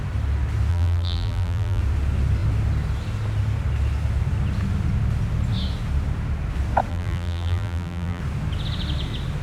Huldange, Luxemburg - Huldange, evening atmosphere with bells
Abendstimmung im Ort. Der Klang eines Flugzeuges das am Himmel lang zieht, Kühe und Schafe muhen und mähen, Kinderstimmen, Vögel und die Glocken der Kirche.
An evening atmosphere of ther town, A plane passing by in the sky, cows and sheeps, childrens voices, birds and the bell of the church.